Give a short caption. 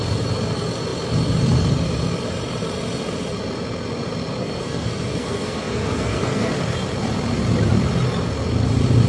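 Handheld gas-canister torch flame burning steadily while brazing copper refrigeration pipe at a fridge compressor, a constant hiss with a low rumble that swells a few times.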